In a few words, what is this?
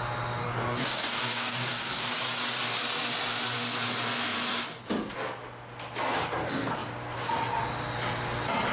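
welder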